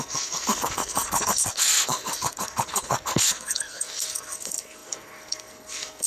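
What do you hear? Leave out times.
Two Chihuahuas and a pug play-fighting.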